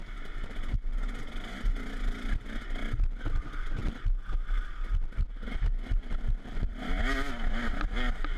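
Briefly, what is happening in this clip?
KTM 150 SX two-stroke dirt-bike engine revving up and down as the bike is ridden fast on a rough trail, heard from on board, with many short knocks and rattles running through it.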